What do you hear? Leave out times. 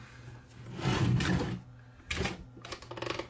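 Metal battery clamp on an old General Electric portable radio being pried with a tool and released.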